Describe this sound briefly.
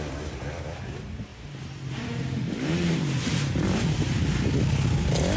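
Off-road dirt bike engines revving up and down as the bikes ride a twisting wooded trail.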